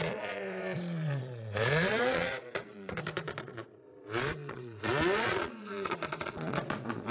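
An engine revved hard several times, its pitch climbing and falling with each blip. Between the revs come rapid runs of sharp exhaust crackles and pops.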